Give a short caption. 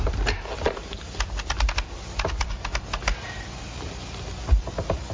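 Quick runs of clicks as a number is dialled on a telephone handset.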